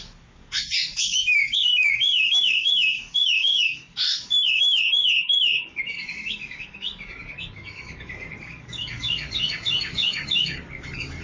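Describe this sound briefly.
Sooty-headed bulbul chirping in phrase after phrase of quick, short high notes, with brief pauses between runs.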